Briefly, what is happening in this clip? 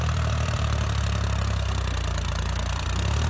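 Farmtrac 60 EPI tractor's three-cylinder diesel engine running steadily while hauling a heavily loaded trolley.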